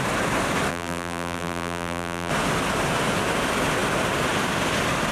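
Steady rush of ocean surf, an even wash of noise with no distinct breaks or splashes.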